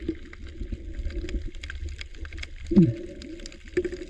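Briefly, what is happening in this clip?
Muffled underwater sound of water moving around the camera: gurgling and sloshing over a steady low hum, with scattered knocks.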